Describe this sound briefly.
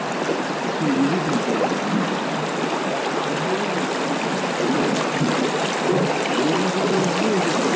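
Shallow river riffle rushing and gurgling around an inflatable PVC boat drifting through it, a steady hiss of moving water that grows slightly louder.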